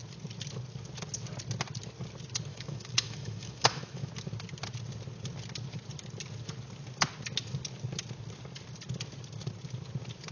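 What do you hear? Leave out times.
Wood fire crackling in a fireplace, with irregular sharp pops over a steady low rumble.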